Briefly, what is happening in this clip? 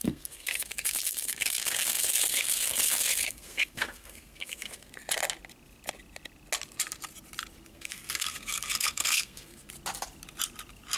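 Small toy blind-box packaging being torn open and crinkled by hand, in irregular rustles and sharp clicks.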